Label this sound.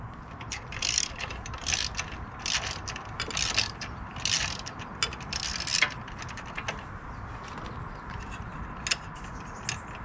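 ratchet wrench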